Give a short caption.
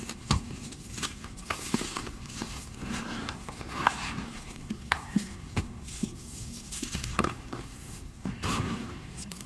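Dry red dirt crumbled and sifted between bare hands into a heap of loose dirt. A gritty hiss of falling grains swells and fades in waves, broken by many small crunches and ticks as dry lumps break apart.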